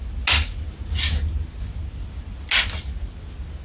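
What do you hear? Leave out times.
Plier-style dog nail clippers snapping through a Shih-Tzu's toenails.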